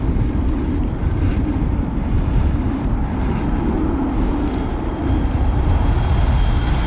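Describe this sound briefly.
Steady low wind rumble on the microphone with road noise while riding.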